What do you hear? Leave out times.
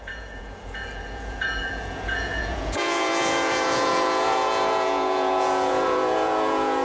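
Nathan K5LLA five-chime air horn on a BNSF SD70ACe locomotive sounding a short blast.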